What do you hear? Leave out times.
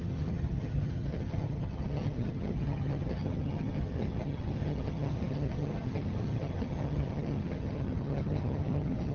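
Indian Railways express train running through a station at speed.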